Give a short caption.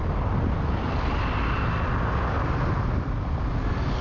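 Car driving in city traffic: a steady low road and engine rumble.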